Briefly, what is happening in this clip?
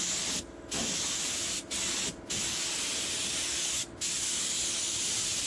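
Paint being sprayed in repeated bursts of hiss.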